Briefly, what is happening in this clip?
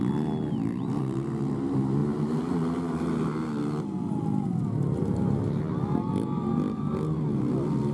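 Several four-stroke trail motorcycles racing on a dirt track, their engines revving up and down over and over as they accelerate and shift.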